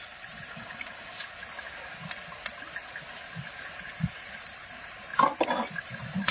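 Puliyinchi (tamarind-ginger curry) simmering quietly in a steel pot, a faint steady bubbling hiss, with a few light clicks and taps as a spoon and a small container are handled.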